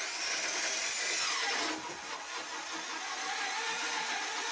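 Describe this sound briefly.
A few knocks.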